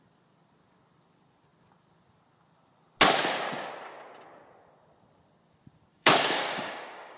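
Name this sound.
rifle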